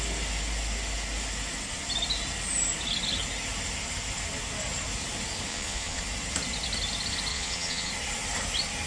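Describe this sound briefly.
Outdoor background.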